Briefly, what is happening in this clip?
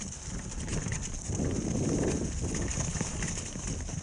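Retro downhill mountain bike riding down a leaf-covered dirt trail: tyres rolling over dry leaves and roots, the bike clattering over bumps, with wind rumbling on the microphone.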